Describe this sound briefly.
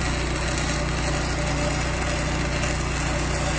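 Arc welding on a steel pipe joint: the arc's steady crackle and sizzle, over the even hum of a small engine running.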